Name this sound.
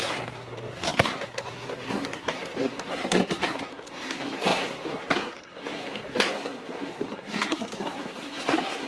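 footsteps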